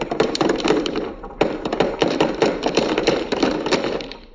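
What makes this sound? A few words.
marbles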